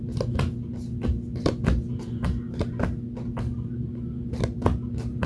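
Playing cards dealt one at a time from a hand-held deck onto two piles: a run of soft card snaps and slaps, about two or three a second.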